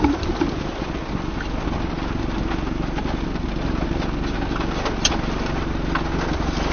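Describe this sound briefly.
Vehicle running with a steady low hum and rumble.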